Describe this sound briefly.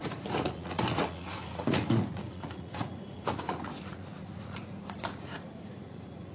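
Handling noise of an unboxing: clicks, knocks and rustles of paint tubes and cardboard packaging being picked up and turned over.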